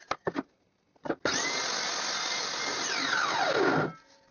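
A few knocks of wooden workpieces being handled, then a table saw is switched on and runs with a steady high whine for about a second and a half before being switched off, its whine falling in pitch as it winds down.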